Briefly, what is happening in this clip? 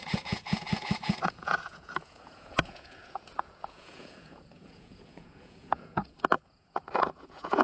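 Airsoft electric rifles (AEGs) firing in fast bursts, a rapid rattle of sharp clicks. The firing thins to scattered shots for a while.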